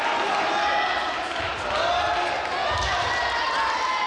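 Raised voices of coaches and spectators in a gymnasium during taekwondo sparring, with low thuds from the bout, the strongest about three seconds in.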